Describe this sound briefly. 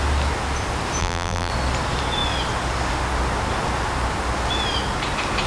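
Outdoor ambience.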